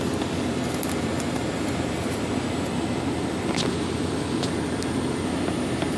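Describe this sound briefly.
Steady low rushing noise inside a pickup truck cab, with a few light clicks and rustles of a paper slip being drawn out of a hat and handled.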